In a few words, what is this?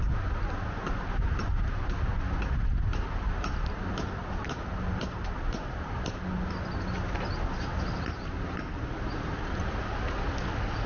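wind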